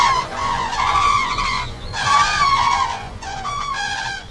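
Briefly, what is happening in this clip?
A large flock of cranes calling, many loud trumpeting calls repeating and overlapping one another.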